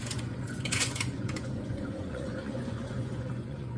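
Knife cutting through a block of lard on its paper wrapper, with a short cluster of scrapes and taps about a second in, over a steady low hum.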